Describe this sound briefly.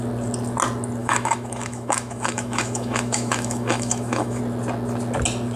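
Close-up biting and chewing of hard chunks of smoked Liberian clay.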